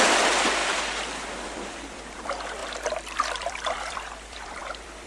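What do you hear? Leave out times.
Surf washing in.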